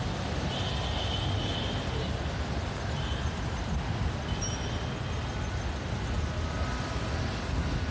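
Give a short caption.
Steady low rumble of distant city road traffic, with a few brief faint high-pitched sounds over it.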